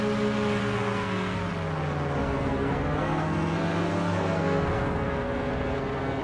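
Powered parachute's engine and pusher propeller running loud and steady, the engine pitch dipping and rising a little as the cart moves on the runway.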